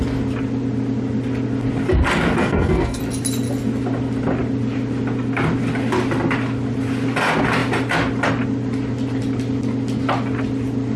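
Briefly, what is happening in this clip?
Things being moved about in a closet.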